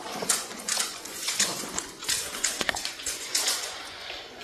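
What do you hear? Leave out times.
Miniature dachshund puppies scampering and tussling over a rope toy: faint scattered paw clicks and scuffles on the floor and rug.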